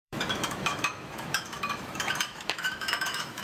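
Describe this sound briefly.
Ceramic bowls and dishes clinking and knocking against each other in a washing basin.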